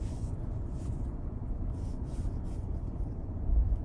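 Steady low rumble inside the cabin of a running Land Rover Defender 110, with a soft low thump shortly before the end.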